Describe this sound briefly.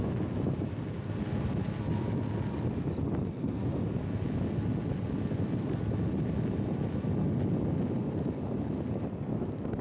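Wind buffeting the microphone of a phone held by a rider on a moving motorcycle: a loud, rough rumble.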